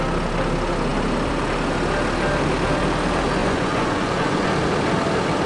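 450-horsepower rear diesel engine of a Newmar Dutch Star motorhome idling steadily.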